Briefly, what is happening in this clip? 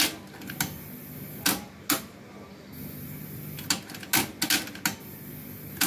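Sharp mechanical clicks from the Sony TC-K77R cassette deck's transport buttons and mechanism as its functions are switched one after another, about fifteen clicks in irregular clusters. A high tape hiss stops and starts again between some of them.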